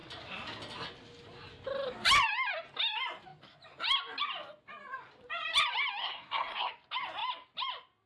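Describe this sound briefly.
American bully puppies yelping and whining.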